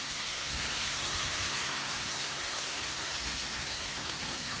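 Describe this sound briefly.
Marinated chicken pieces deep-frying in a large pot of hot oil: a steady bubbling sizzle.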